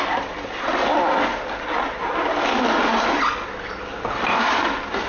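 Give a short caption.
Optimum 700 cold press juicer's slowly turning auger crushing cucumber, with irregular crunching and cracking as the produce is pressed down the chute.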